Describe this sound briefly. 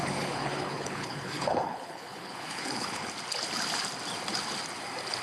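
Choppy bay water sloshing and splashing against a sit-on-top kayak's hull, with wind buffeting the microphone. A low hum comes and goes a few times.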